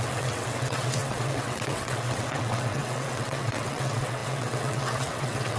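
Chicken adobo sauce simmering in a nonstick pan, with soft bubbling and a few sharp little pops or clicks over a steady low hum. In the last couple of seconds a wooden spatula stirs the chicken through the sauce.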